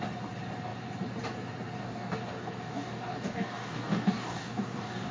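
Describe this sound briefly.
Arakawa Line tram running on its track, heard from inside the driver's cab: a steady low hum with scattered clicks and knocks from the wheels and rail joints.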